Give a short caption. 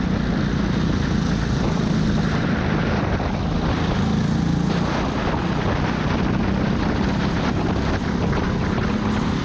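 Go-kart engine running hard, heard from an onboard camera on the kart, its pitch rising and falling with the throttle through the corners, with some wind noise over it.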